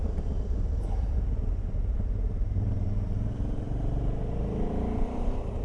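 Motorcycle engine under acceleration while riding, its pitch rising steadily for a few seconds from about two and a half seconds in, over a constant low rumble of wind and road noise.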